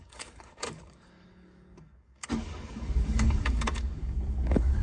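Light clicks of the key in the ignition and a faint hum with the ignition on, then about two and a half seconds in the 1991 Ford Fiesta XR2i's fuel-injected four-cylinder engine starts at once and settles into a steady low idle. A sharp click comes near the end.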